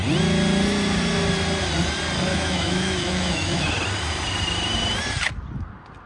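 Cordless drill spinning up and boring into the shingle roof for about five seconds. Its motor whine wavers in pitch as the bit loads up, then stops abruptly.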